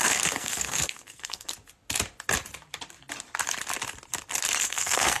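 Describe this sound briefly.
Plastic cello-pack wrappers of trading cards crinkling in irregular bursts as packs are handled and torn open, with a few brief pauses.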